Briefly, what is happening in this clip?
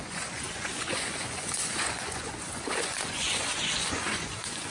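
Footsteps and rustling through dense undergrowth: leaves brushing and twigs cracking irregularly.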